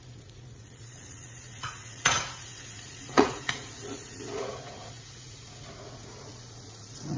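A metal spoon and spatula clinking against a stainless steel skillet: four sharp clinks, the two loudest about two and three seconds in, over a low sizzle of butter melting around frying crab cakes.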